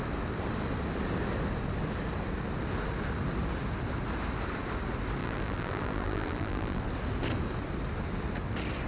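Light aircraft rolling out on the runway after touchdown, coasting down in speed: a steady, even noise heaviest in the low end, from the engine at low power and the airflow and tyres.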